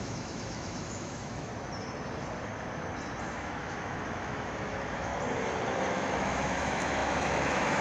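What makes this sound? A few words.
road traffic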